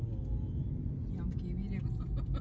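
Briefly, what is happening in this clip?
Car driving in slow traffic, heard from inside the cabin: a steady low rumble of engine and road noise, with voices talking over it at times.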